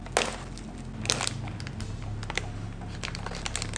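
A foil-lined snack bag being slowly torn open with the teeth, giving separate crinkles and crackles rather than one long rip. The loudest crackle comes about half a second in, with another cluster just after a second and smaller ticks after that.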